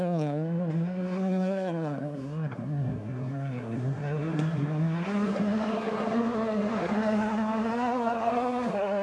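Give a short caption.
Ford Fiesta RS WRC rally car's turbocharged four-cylinder engine revving hard on gravel.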